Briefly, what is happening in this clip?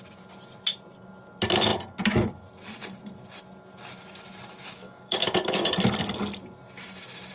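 Gas-stove burner parts being scrubbed with a sponge and steel wool over a bowl of soapy water in a stainless steel sink: wet rubbing and scraping, with four louder bursts of scrubbing and metal clinks, over a faint steady hum.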